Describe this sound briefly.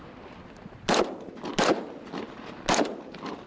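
AR-15-style semi-automatic rifle fired shot by shot at an uneven pace, about seventeen single shots, some in quick pairs, each with a short ring-out.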